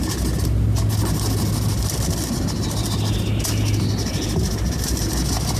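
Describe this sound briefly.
Permanent marker drawn across aluminium foil: faint, scratchy strokes with a few sharp ticks, over a steady low hum.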